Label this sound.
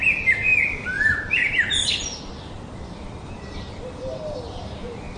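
bird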